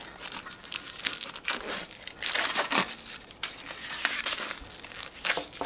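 Heat-shrunk plastic sublimation wrap being torn and peeled off a hot tumbler: irregular crinkling and tearing, busiest about two and a half to three seconds in.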